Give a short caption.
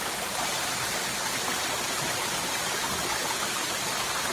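Forest stream flowing, a steady, even sound of running water.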